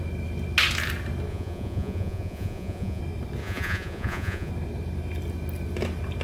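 Dry instant ramen noodle block crackling and crunching as fingers handle it. There is a sharp crunch about half a second in, then a few smaller crackles later, over a steady low hum.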